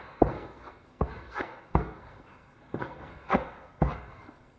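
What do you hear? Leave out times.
A 6-inch drywall knife scraping excess setting-type hot mud off a wall patch in short, hard strokes.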